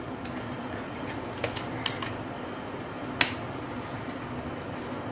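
A few small clicks and taps of objects being handled, with one sharper click about three and a half seconds in, over a steady low background hum.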